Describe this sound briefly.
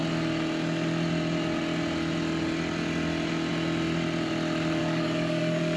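A 50 horsepower Mercury outboard motor running steadily as the boat goes along, a constant engine hum under a rushing noise. The owner calls it pretty weak and says it doesn't make much power.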